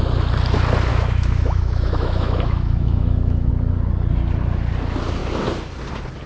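Surf washing on a sandy beach, with wind rumbling on the microphone; the wind and wash ease about six seconds in.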